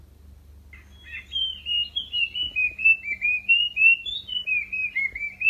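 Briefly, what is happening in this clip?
Puff-throated babbler singing: a short two-note whistle.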